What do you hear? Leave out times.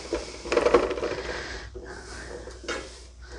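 Diced celery, onion and apple sautéing in butter and olive oil in a pan, a steady sizzle that swells and fades, with a couple of sharp metallic clinks of a utensil against the pan.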